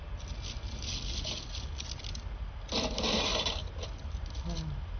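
Crisp fried rose cookies (achu murukku) clattering and clinking as they are handled on a steel plate, in a few short bursts, the loudest about three seconds in, over a steady low hum.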